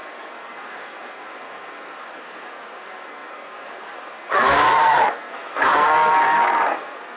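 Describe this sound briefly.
CB radio receiver hiss with the squelch open, broken by loud bursts of static as stations key up.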